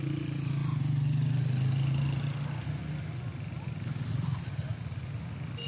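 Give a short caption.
City street traffic.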